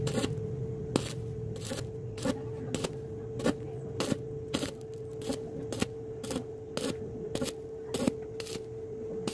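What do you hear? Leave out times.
Stick (SMAW) welding arc on thin-walled galvanized pipe under a steady hum.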